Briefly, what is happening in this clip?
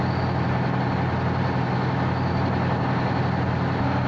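Fire engine running steadily at the fireground, a constant low engine drone while its hose lines are flowing.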